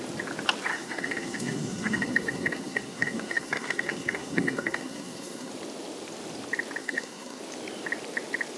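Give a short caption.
Seawater slowly draining out of a thick bed of wrack seaweed at ebb tide.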